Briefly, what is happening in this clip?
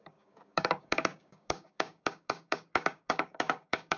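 Bursts of sharp knocks and taps in irregular clusters.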